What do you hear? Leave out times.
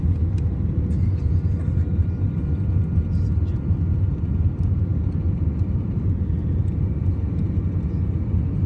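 Steady cabin noise inside an Airbus A319 on approach with flaps extended: a deep rumble of airflow and the jet engines, with a few faint steady whining tones above it.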